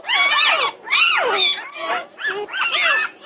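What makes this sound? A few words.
puppies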